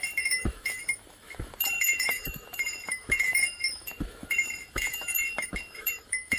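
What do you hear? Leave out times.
A small bell carried by a hiker, a bear bell, jingling again and again with the walking pace, over footsteps on the mountain trail.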